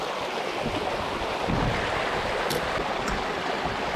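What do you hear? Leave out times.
Wind buffeting the microphone in gusts.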